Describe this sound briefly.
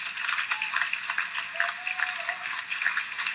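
Audience applauding.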